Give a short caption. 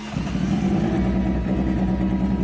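Moto2 race bike's Triumph 765 cc three-cylinder engine running at a steady pitch.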